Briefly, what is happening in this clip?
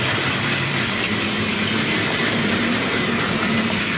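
Hornby Dublo Co-Co diesel-electric model locomotive running on its track pulling a rake of wagons: a steady motor whir with wheel and track rattle, getting slightly louder and softer a few times as the train moves round the layout.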